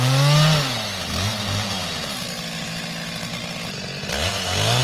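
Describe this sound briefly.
Two-stroke chainsaw felling a Douglas fir.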